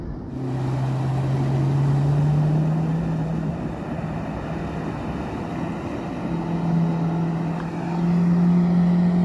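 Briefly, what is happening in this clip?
Mahindra Thar 4x4's engine running under load as it churns through a flooded, muddy field, its note rising and falling with the throttle.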